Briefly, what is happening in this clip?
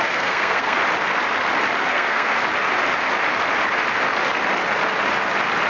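Theatre audience applauding steadily, a dense wash of many hands clapping that swells up as a speech ends and holds level.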